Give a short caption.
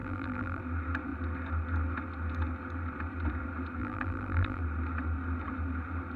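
Steady, muffled low rumble of wind and road noise on a bicycle-mounted camera while riding, with a few sharp clicks from bumps in the path.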